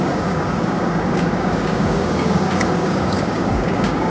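Car engine idling, heard from inside the parked car as a steady low hum, with a few faint clicks and a couple of dull thumps in the second half.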